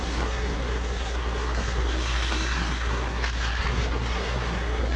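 Steady low hum and hiss of an indoor ice rink during a hockey game, with skates scraping the ice and a few faint stick clicks around the middle.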